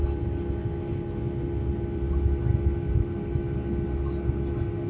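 Steady jet airliner cabin noise during the climb after takeoff: the turbofan engines' constant drone with a low rumble and a steady hum, heard from inside the cabin.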